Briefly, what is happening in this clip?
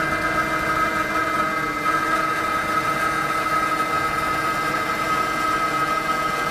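Haas VF-2 CNC vertical machining centre milling a copper EDM electrode: a steady spindle whine with cutting noise.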